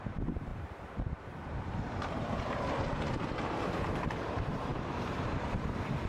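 A car on the road, its rushing tyre and wind noise swelling about one and a half seconds in and then holding steady, with wind buffeting the microphone.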